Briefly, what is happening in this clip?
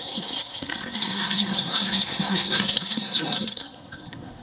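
Kitchen faucet running into a glass standing in a water-filled sink.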